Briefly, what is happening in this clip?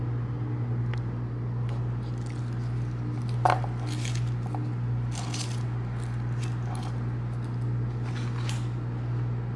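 Occasional light clinks of dishes and utensils over a steady low hum.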